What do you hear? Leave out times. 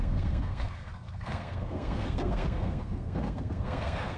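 Wind buffeting the microphone in uneven gusts, with sea water splashing against the boat's hull.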